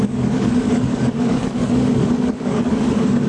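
Steady low mechanical hum with several held low tones, like street traffic or a running engine, unchanged throughout.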